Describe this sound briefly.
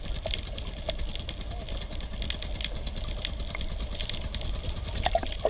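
Water sound heard through an underwater camera housing.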